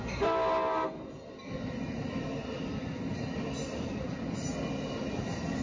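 Amtrak Pacific Surfliner passenger train sounding its horn in one short blast about half a second in, the loudest sound here. After that comes the steady rolling noise of its bilevel cars running past over the crossing, wheels on rail.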